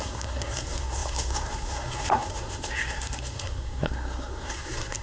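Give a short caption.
Small plastic seasoning sachets crinkling and tearing as they are opened over a cup of instant noodles, with two sharp clicks.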